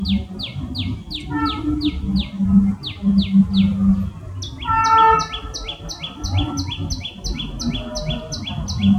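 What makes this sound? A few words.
chirping animal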